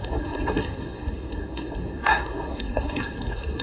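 Metal ladle stirring and scooping a pot of green pozole with hominy: soft wet sloshing and small scattered clicks, with one sharp clink a little past halfway.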